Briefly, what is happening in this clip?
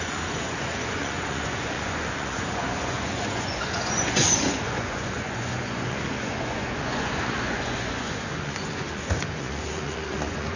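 Running noise heard aboard a MAZ 105.065 articulated city bus: steady engine hum and road rumble.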